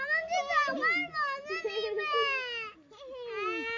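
A small child's high-pitched voice, long and drawn-out, sliding up and down in pitch, with a short break about three seconds in.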